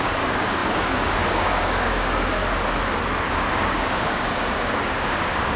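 City street traffic: cars passing on the road beside the tram stop, a steady low rumble that swells for a while about one and a half seconds in.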